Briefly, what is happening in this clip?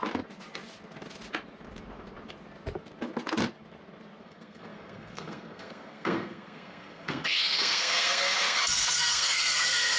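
A few handling knocks and clicks.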